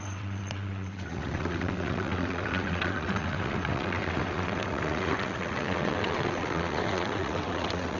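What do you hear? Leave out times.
Model railway train rolling past close by: a steady rattling rumble of wheels on the track, with scattered clicks and a low motor hum.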